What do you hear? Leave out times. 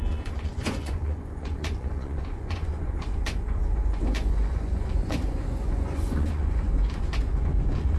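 Setra S 416 UL Business bus driving along, heard from inside the cabin near the front.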